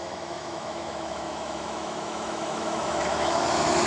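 A motor vehicle's engine running steadily and growing louder toward the end as it draws nearer.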